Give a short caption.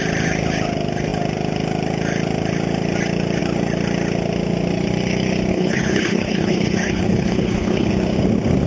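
Go-kart engine heard on board, running hard through the corners.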